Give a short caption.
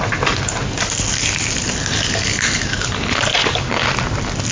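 Crack-Ups popping candy crackling and popping in the mouth: many sharp, irregular pops scattered throughout, with some chewing and mouth sounds.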